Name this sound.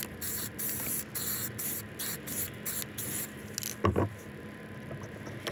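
spray can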